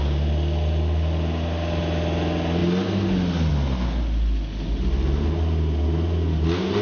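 Mazda Miata 1.8 L BP four-cylinder engine in a 1967 Datsun roadster, running steadily and revved briefly twice, about a third of the way in and again near the end.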